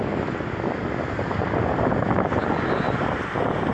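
Wind blowing across the microphone, a steady rushing noise.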